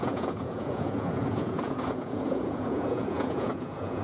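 Narrow-gauge railway carriage rolling along at speed: a steady rumble of wheels on track, with a scattering of sharp clicks as the wheels pass over rail joints.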